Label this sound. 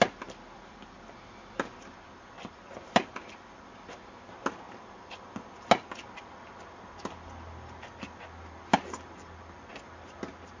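tennis racket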